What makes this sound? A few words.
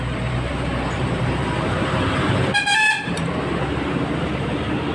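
vehicle horn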